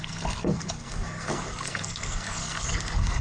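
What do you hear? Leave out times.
A canoe being paddled: water trickling and dripping off the paddle.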